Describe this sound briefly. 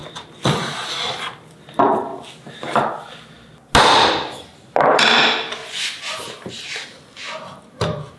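Homemade beech-bodied router plane with a cobalt-steel blade shaving the bottom of a groove in a wooden board, cutting with the grain: a dozen or so uneven scraping strokes of the blade through the wood, several starting with a sharp bite.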